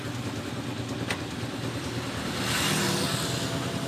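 A motor engine running steadily, growing louder with a hissy swell about three seconds in and then fading, with a single sharp click about a second in.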